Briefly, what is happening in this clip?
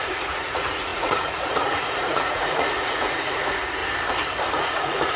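2-10-0 steam locomotive 90775 passing close by with its train, amid steam hiss and running noise.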